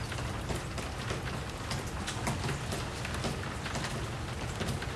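Steady rain falling, with an irregular patter of single drops ticking.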